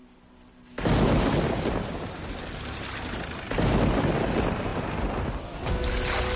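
A sudden crack of thunder about half a second in, then a heavy downpour of rain, with another thunder surge a few seconds later.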